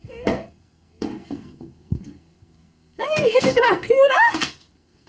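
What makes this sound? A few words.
toy handling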